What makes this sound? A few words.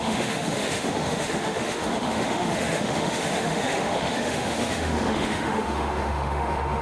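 train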